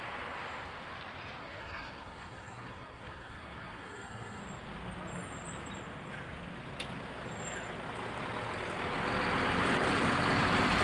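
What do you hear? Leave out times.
A heavy tipper semi-trailer truck drives past close by.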